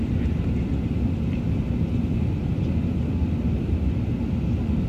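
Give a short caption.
Steady cabin noise inside an Airbus A380 climbing after takeoff: a constant low rumble of the engines and rushing airflow, heard at a window seat over the wing.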